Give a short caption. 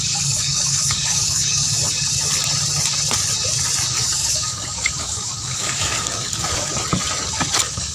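Hands digging in a wet mud bank and pulling at plants, with faint rustles, squelches and scattered small clicks over a steady high insect hiss.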